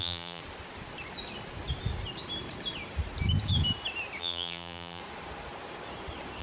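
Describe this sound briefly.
Small birds chirping in quick, short, high calls over steady outdoor background noise, with a few low rumbles.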